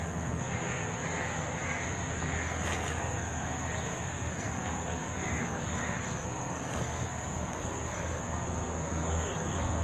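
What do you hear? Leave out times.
Crows cawing in short runs of a few caws each, over a steady high-pitched insect drone.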